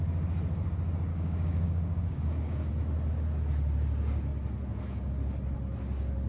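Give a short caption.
Sightseeing boat's engine running with a steady low drone over water rushing and splashing along the hull.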